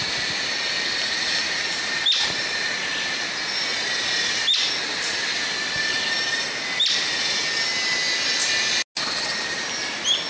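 Atlantic royal flycatcher giving short, sharp calls: three loud ones about two and a half seconds apart and a fainter one near the end, over a steady background chorus.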